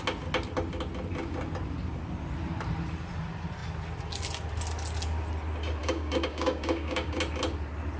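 Light clicks, several in quick succession, from an oil-filled heater's mechanical timer dial being worked by hand, in two runs with a brief scratchy rustle between them. A steady low hum runs underneath.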